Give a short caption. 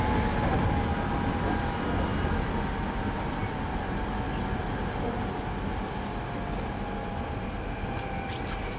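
Onboard running sound of a Hankyu 8000 series train: the Toshiba GTO VVVF inverter whine slides steadily down in pitch as the train slows, over the rumble of wheels on rail, with a few sharp clicks.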